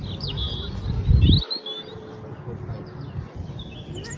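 Small birds chirping and twittering, with a low rumble that swells about a second in and then cuts off suddenly.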